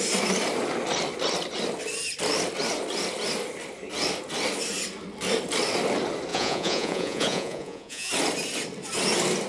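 Exceed RC Drift King radio-controlled drift car sliding on a hardwood floor: its hard drift tyres squeal and scrub and its small electric motor whines under throttle. The sound comes in stretches of about three seconds, easing off briefly about a quarter, halfway and four-fifths of the way through as the car changes direction.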